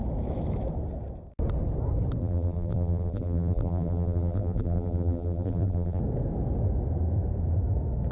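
Steady low wind rumble buffeting an action-camera microphone. At the start, a released smallmouth bass splashes into the water. The sound fades and drops out for a moment about one and a half seconds in, then the rumble returns with scattered light ticks.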